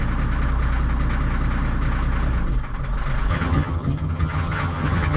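Caterpillar 14G motor grader's diesel engine idling, heard from inside the cab. About three seconds in its steady note breaks up and shifts as the hydraulic pump is brought in by letting off the neutralizer pedal.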